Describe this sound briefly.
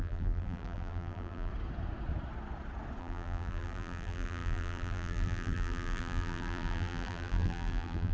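A Mitsubishi pickup truck drives past.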